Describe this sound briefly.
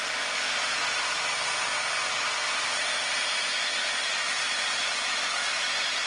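Handheld electric power tool running steadily as it cuts into an overhead pipe, a loud even whine and rush.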